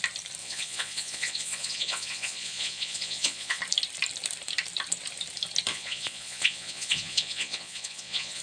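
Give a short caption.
Batter-coated raw banana slices (bajji) deep-frying in hot oil.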